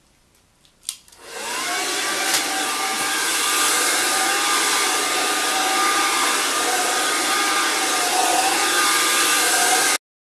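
Kiss Red Pro 1875 ceramic blow dryer with a comb attachment, drying a weave. After a click about a second in, it spins up with a rising whine, runs steadily and then cuts off abruptly near the end.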